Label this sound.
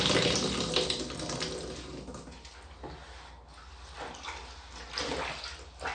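running water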